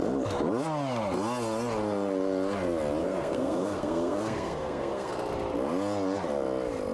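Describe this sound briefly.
KTM two-stroke dirt bike engine being revved up and down over and over.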